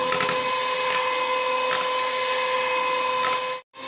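Electric hand mixer running steadily on low speed, its beaters whisking a thin cucur batter of rice flour, wheat flour and palm-sugar syrup. A steady hum that cuts out for a moment near the end and picks up again.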